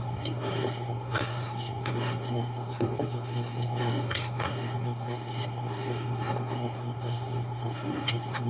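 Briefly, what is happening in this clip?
Close-up eating sounds of a person eating fried dried fish and pancit noodles by hand.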